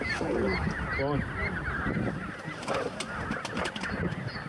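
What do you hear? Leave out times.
Geese honking and calling repeatedly, several birds at once.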